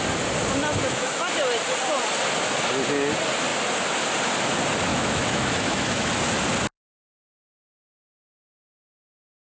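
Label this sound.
ocean surf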